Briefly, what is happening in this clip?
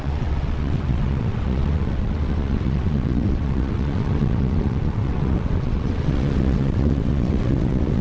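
Car driving, with steady road and wind noise on the camera microphone.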